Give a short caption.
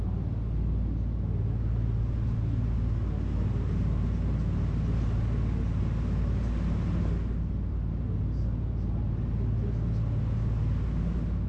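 Tour boat's engine running steadily with a low drone, under the rushing wash of the churned-up wake at the stern.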